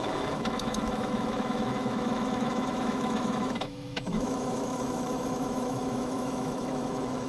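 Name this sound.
lathe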